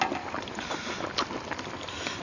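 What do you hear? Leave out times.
Broth sloshing and dripping as a long metal ladle scoops a piece of fish out of a large steel wok of soup, with scattered small clinks.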